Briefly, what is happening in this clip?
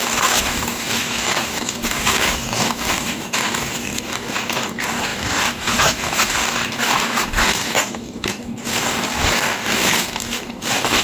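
A plastic courier mailer bag and bubble wrap crinkling and crackling in the hands as the parcel is opened: an irregular run of rustling with sharper snaps now and then.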